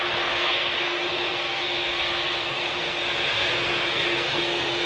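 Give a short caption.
Jet airliner's engines passing on arrival.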